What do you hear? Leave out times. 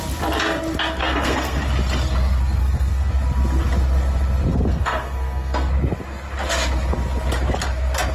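CAT 307B midi excavator working a gravel pile: its diesel engine runs steadily under load while the hydraulics swing the boom and bucket, with repeated sharp clanks and rattles of stone as the bucket digs and dumps.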